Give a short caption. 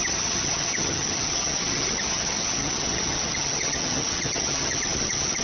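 Steady high-pitched insect chorus.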